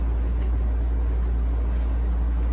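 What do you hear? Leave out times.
Model freight train running steadily along the layout track: an even low hum with a faint thin high whine over it.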